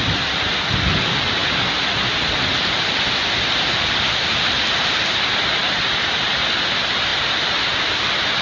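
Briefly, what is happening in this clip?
Heavy downpour: a steady, dense hiss of rain falling on leaves, grass and paving.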